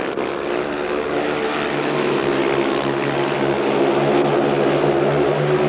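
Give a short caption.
Several speedway motorcycles racing, their single-cylinder 500 cc methanol engines running hard together in a dense, loud drone whose pitch rises and falls as the riders go through the bends.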